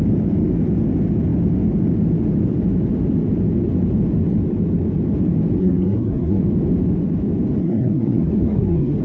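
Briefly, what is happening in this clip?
Jet airliner at takeoff power heard from inside the cabin through the takeoff roll and climb-out: a loud, steady, low engine-and-airflow rumble that holds even throughout.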